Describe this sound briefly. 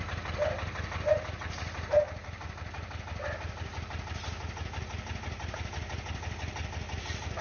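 Single-cylinder diesel engine of a công nông farm truck idling with a steady, rapid pulse.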